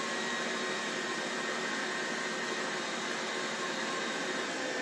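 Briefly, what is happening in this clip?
Electric meat grinder running as sprouted wheat is forced through it, a steady motor whine.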